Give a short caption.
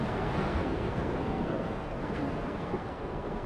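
Sea surf and tidal water washing over and between rocks.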